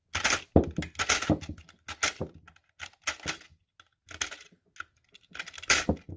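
Cartridges (7.62x39) being pushed one after another out of the feed lips of a loaded AK 75-round drum magazine, each a sharp metallic click and rattle, about a dozen in quick succession. The wound follower spring pushes each round up as the one above it is stripped out, the sign that the drum holds spring tension.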